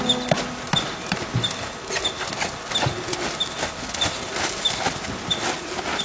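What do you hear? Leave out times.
Hooves of a saddled Haflinger horse striking the packed ground as it walks, with irregular sharp clicks.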